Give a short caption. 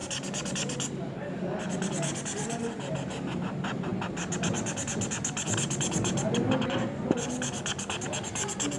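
Marker tip scratching across paper in quick back-and-forth strokes as it shades in an area, in runs with short pauses between them.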